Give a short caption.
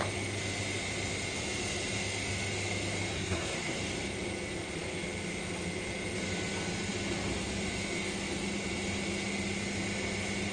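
Wohlenberg Golf 18 bookbinding line running steadily, with its gathering stations and conveyors making a continuous mechanical hum under a steady high tone.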